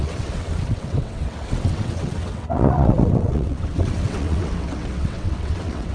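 Small waves washing and splashing against the rocks of a stone breakwater, with wind buffeting the microphone. A louder surge of water comes in about two and a half seconds in.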